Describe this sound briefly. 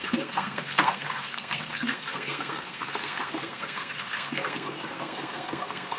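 Kitchen tap running in a steady stream into a metal pot in the sink, with scattered clinks and knocks of dishes being handled.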